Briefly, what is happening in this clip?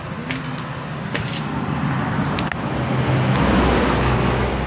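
An engine running steadily at a low idle.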